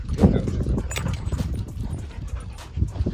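Dogs play-fighting: short growls and vocal bursts among scuffling, with many small clicks and rustles and a low rumble throughout.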